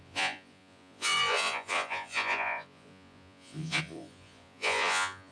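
A metal spatula scraping and clinking against a steel kadhai and plate as curry is dished out, in about five separate clatters. One, about one seconds in, has a brief metallic ring.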